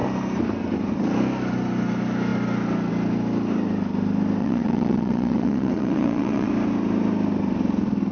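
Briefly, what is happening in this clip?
Kawasaki Brute Force 750 ATV's V-twin engine running steadily while riding, its pitch rising and dipping gently with the throttle.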